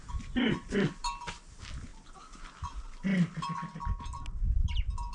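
Goats bleating: two short bleats about half a second in and a longer one a little past the middle, with a low rumble in the second half.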